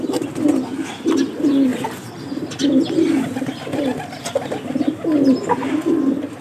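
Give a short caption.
A flock of domestic pigeons cooing steadily, many low throaty coos overlapping without a break.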